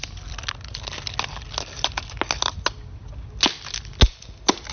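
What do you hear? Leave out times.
A hard plastic toy truck being broken apart with hands and a hammer on concrete: many sharp, irregular cracks and knocks as the plastic snaps and is struck. Between them, crackly scraping and rattling of plastic pieces being handled.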